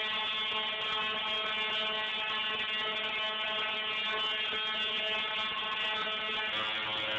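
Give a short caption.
Tesla coil discharge buzzing loudly as a steady, harsh droning note.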